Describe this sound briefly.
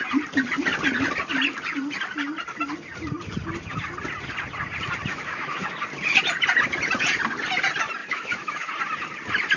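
A large flock of 33-day-old broiler chickens calling and clucking together in a continuous, dense chorus of many overlapping high calls.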